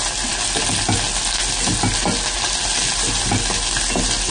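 Chopped onion and garlic sizzling in hot oil in a pot as they are sautéed until soft, with a steady hiss. A wooden spatula stirs them, scraping and knocking against the pot several times a second at an uneven pace.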